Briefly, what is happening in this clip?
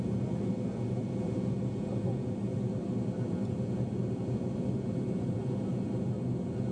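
Steady cabin noise of an airliner in flight, heard from a window seat: an even low roar of engines and airflow with a faint steady hum over it.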